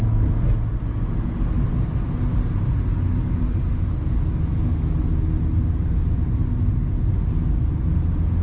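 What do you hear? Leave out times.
Mazda ND Roadster's four-cylinder engine pulling the car along, heard from the open cockpit over tyre and road noise.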